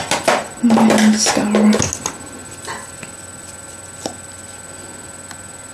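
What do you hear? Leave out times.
Makeup items being handled.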